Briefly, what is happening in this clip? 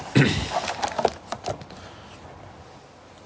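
Hands opening a cardboard trading-card box and handling its packs: a scatter of short taps and knocks on a wooden table with a brief cardboard rustle.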